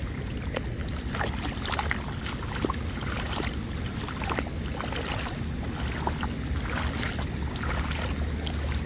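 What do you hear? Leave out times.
Water rushing over the spillway of an overflowing reservoir: a steady low rush with many short splashes.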